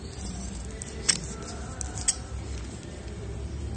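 Old rusty scissors snipping through a folded plastic carry bag: two sharp snips about a second apart.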